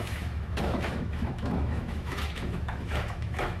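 Large cardboard shipping box being handled on a table: a few knocks and scrapes of cardboard, the loudest about a second in.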